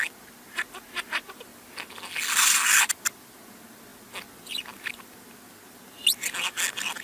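Budgerigar chatter played in reverse: short chirps and clicks, with a denser scratchy burst about two and a half seconds in and another run of chirps near the end.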